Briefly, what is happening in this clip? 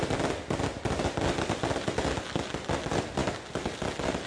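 Kerala festival fireworks (vedikkettu) going off.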